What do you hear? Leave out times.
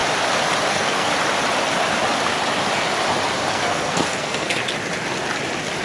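Mountain creek running fast over rocks.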